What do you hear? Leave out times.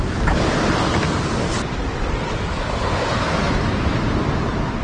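Wind buffeting the microphone over the steady wash of ocean surf breaking on the rocks.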